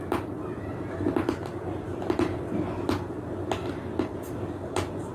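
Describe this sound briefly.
Severski chalk being bitten and crunched between the teeth, close to the microphone.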